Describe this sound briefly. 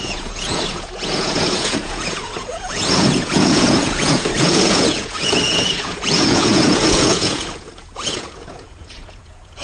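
RC crawler truck driving through a shallow rocky river: tyres churning and splashing water over stones, with the electric motor whining in short spells.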